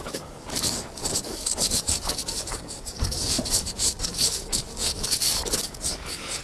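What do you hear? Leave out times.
Irregular scuffs, rubs and small clicks from a handheld phone being carried while walking over gravel and dirt, over a faint high hiss.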